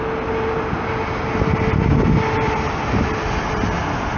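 Jet engines of a twin-engine widebody airliner on its landing roll just after touchdown: a steady roar with a held whine. Wind buffets the microphone about two seconds in.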